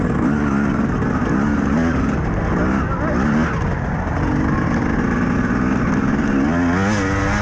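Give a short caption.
TM 250 dirt bike engine revving up and down as it is ridden, its pitch rising and falling again and again, heard from the rider's helmet camera with wind and rough noise mixed in.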